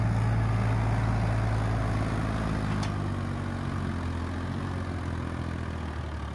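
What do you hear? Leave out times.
Mahindra tractor's diesel engine running steadily while hauling a heavily loaded trolley, the load enough to lift its front wheels.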